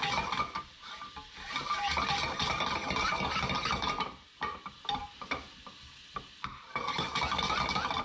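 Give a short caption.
A fork beating eggs against the side of a ceramic bowl: a quick, even clatter.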